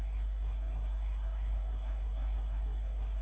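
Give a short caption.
Steady low rumble and hum of an approaching locomotive-hauled passenger train.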